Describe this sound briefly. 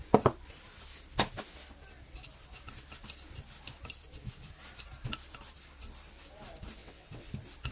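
Wooden rolling pin rolling out floured dough: a faint, soft rubbing and rolling.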